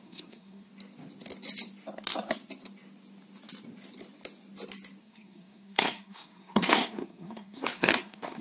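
Small metallic clicks, clinks and scrapes from a screwdriver working the screws of an electric soldering iron's metal barrel as it is taken apart. The loudest clinks come about five and a half to seven and a half seconds in.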